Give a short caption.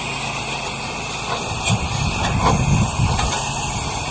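Pressure washer gun spraying a water jet onto house siding and gutters.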